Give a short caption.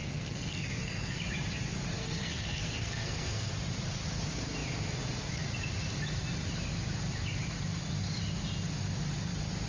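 Outdoor ambience.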